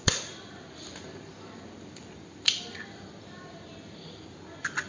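Hen's egg cracked with a knife blade tapped against its shell: a sharp tap just after the start, a smaller crack about two and a half seconds in, and faint clicks near the end.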